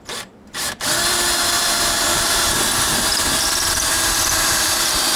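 Power drill drilling a pilot hole into a door jamb at the hinge. The trigger is blipped twice briefly, then the drill runs steadily for about five seconds.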